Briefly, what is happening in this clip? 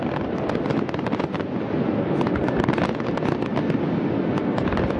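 Fireworks display: aerial shells bursting one after another with no break. Many sharp bangs and crackles run together into a dense, steady volley.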